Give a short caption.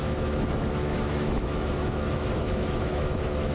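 Motor of a small open boat running steadily at speed, with wind buffeting the microphone.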